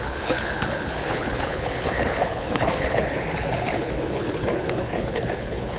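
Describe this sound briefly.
Large-scale garden railway train rolling past on brass track.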